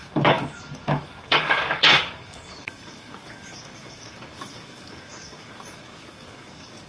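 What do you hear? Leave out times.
Sharp knocks and clatter of a large steel square and pine boards being handled and set down on a wooden workbench.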